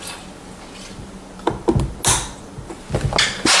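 Light plastic clicks and handling noises from the shower hose's quick-connect fitting being worked on the LifeSaver jerry can's spout, with one sharp click a little past halfway.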